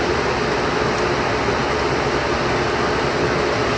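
Steady background hiss, even and unbroken, with no distinct knocks or voices.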